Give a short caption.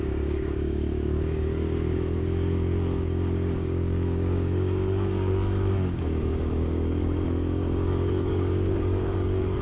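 Kawasaki KLX140R L dirt bike's single-cylinder four-stroke engine running while being ridden.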